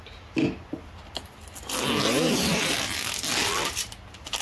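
Packaging rustling and tearing as contents are pulled out, with one sharp knock about half a second in.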